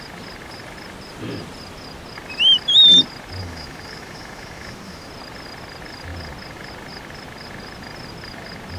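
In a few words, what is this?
bird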